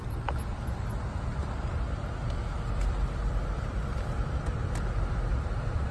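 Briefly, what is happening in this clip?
Vehicle driving slowly along a dirt road, heard from inside the cabin: a steady low rumble of engine and tyres, with a few faint light rattles.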